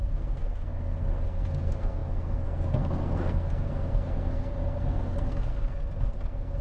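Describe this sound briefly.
Steady road noise inside a car's cabin while it drives along a rain-wet highway: a constant engine and tyre hum.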